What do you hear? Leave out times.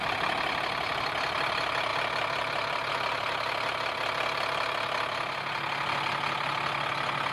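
International 4400 truck's diesel engine idling steadily.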